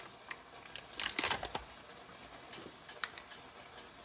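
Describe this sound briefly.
A metal fork scraping thick soybean paste out of a plastic tub, with soft scrapes and clicks.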